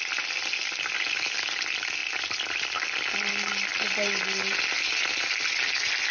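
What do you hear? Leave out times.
Whole spices (cumin seeds, black seeds, cardamom pods, bay leaves and cinnamon sticks) sizzling and crackling steadily in hot oil as they temper.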